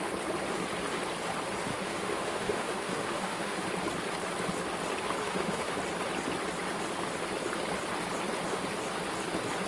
頂草南, 埔里鎮桃米里, Taiwan - Sound of water
Sound of water
Zoom H2n MS+XY